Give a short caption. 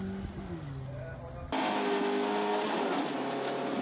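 Volvo 240 rally car's engine pulling hard, heard from inside the cabin, its pitch stepping as it goes up through the gears.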